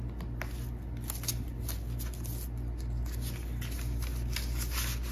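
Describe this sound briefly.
Paper banknotes rustling and crinkling in a run of short, crisp handling sounds as bills are counted and slipped into a clear plastic binder pocket, over a steady low hum.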